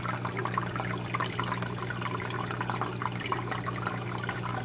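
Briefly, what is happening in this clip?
Aquarium air bubbles rising from a bubble curtain and breaking at the water surface, a steady fizzing and gurgling of water, with a constant low hum underneath.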